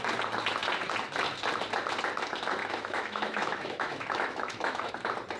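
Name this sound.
audience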